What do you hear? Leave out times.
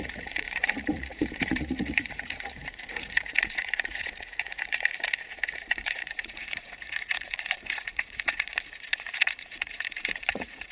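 Water gurgling and sloshing around an underwater camera.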